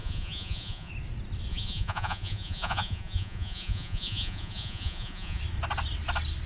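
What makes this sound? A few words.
woodpecker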